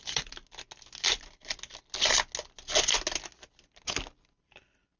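Foil wrapper of a Pokémon trading-card booster pack being torn open and crinkled by hand, a run of uneven rips and crinkles that stops about four and a half seconds in.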